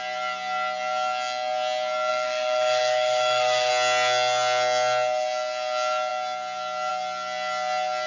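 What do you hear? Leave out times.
Federal Signal Thunderbolt 1003 outdoor warning siren sounding the Alert signal, a steady tone that does not rise or fall in pitch.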